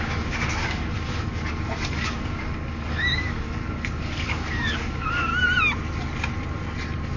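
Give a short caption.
Newborn pug puppies squeaking while nursing.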